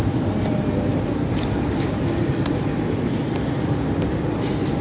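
Steady low rumble of metro station background noise, with a faint steady hum and a few light clicks.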